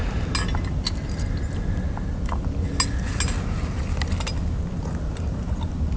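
Scattered light metallic clicks and clinks of a dog-proof raccoon trap being worked in the hands as it is armed against its strong spring, over a steady low rumble.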